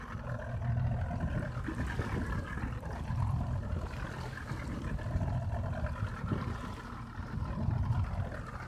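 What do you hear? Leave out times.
Outboard motor of a small open fishing boat running steadily, over an uneven low rumble that swells and fades.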